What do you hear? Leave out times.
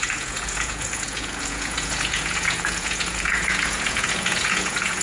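Battered banana fritters deep-frying in hot oil in a wok: a steady, dense crackling sizzle.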